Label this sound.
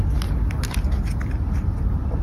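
wiper blade clip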